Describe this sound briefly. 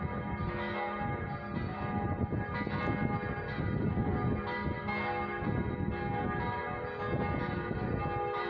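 Four church bells ringing together in a partial peal, their strokes overlapping in a continuous, steady ringing.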